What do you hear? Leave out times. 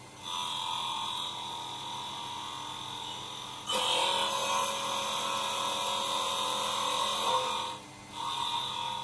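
Mini CNC wood lathe running: a steady motor hum under the rough scraping of the cutter taking shavings off the spinning wooden blank.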